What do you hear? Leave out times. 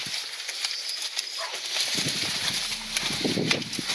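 Footsteps crunching and scuffing over rubble and loose earth, an uneven run of crunches.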